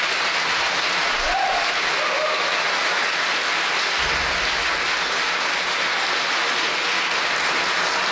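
Audience applauding steadily, with a few brief voices calling out over the clapping.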